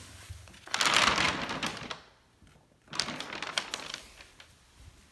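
Brown kraft protective paper over the floor crinkling and rustling under footsteps, in two bursts about a second long each with fainter rustles between.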